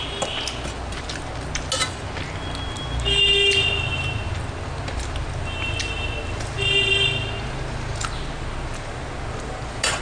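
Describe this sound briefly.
Eating by hand from a steel plate: soft sounds of fingers mixing rice and curry, with a few sharp clicks on the plate. Behind it runs a steady low rumble.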